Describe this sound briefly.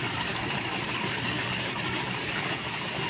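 Rice combine harvester's diesel engine running steadily as the machine cuts paddy, a loud, even drone with a deep constant hum.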